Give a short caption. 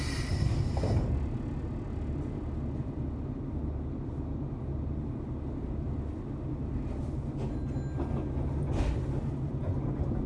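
Nankai 7100 series electric train running on the main line, heard from inside car 7181: a steady rumble of wheels on rail with occasional knocks.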